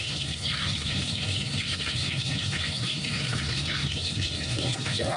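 Lemongrass stalks sizzling in hot oil in a wok: a steady hiss with small crackles.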